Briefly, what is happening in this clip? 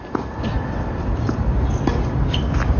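Tennis balls striking a hard court and rackets: about four sharp, separate pops at uneven intervals.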